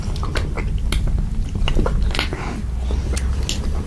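Close-miked chewing of chocolate-and-almond-coated ice cream bars, with several sharp crunches scattered through, the loudest about two and a half seconds in.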